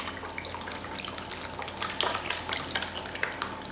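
Chicken stock pouring from a carton into a foil pan of cut vegetables: a continuous trickle of liquid with many small irregular splashes.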